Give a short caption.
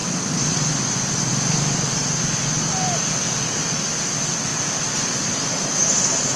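Steady outdoor background noise: a constant high-pitched hiss over a low hum.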